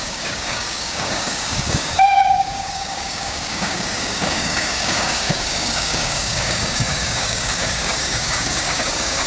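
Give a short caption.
Steady hiss of steam from an LMS Fowler 3F 'Jinty' 0-6-0T tank locomotive, No. 47324.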